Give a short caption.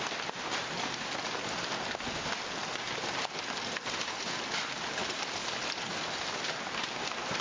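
Heavy downpour of rain and hail hitting the ground and a parked car in a thunderstorm, a dense steady patter.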